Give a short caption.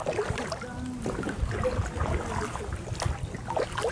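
Kayak paddle strokes: the blades dip and splash in the water at irregular intervals, with water dripping off them. Two sharp knocks stand out.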